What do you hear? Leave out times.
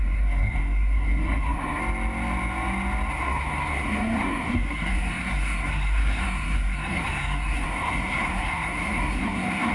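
Onboard race car engine pulling hard, its pitch climbing and dropping sharply at each gear change.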